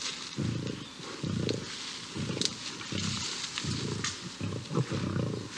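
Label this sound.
lion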